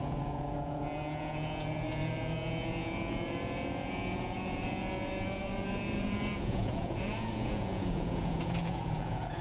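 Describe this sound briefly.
Mazda Miata race car's four-cylinder engine, heard from inside the cockpit, accelerating at high revs with its pitch climbing steadily.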